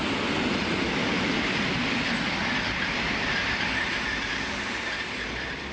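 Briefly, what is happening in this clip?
EN71 electric multiple unit running past on the rails, its wheels and bogies rumbling and clacking over the track.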